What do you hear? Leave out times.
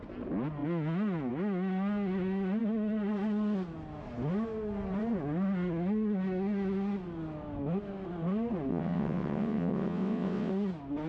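Yamaha YZ125 single-cylinder two-stroke motocross engine heard on board at racing speed, revving up and dropping again and again as the rider shifts gears and rolls on and off the throttle.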